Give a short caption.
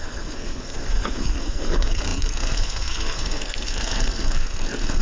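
Mountain bike ridden fast over dirt singletrack: tyres rolling on the trail and the bike rattling and clattering with many quick clicks over the bumps, over a steady low rumble.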